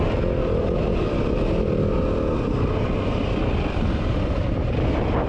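Yamaha WR250F dirt bike's single-cylinder four-stroke engine running steadily while being ridden, its pitch wavering slightly as the revs shift.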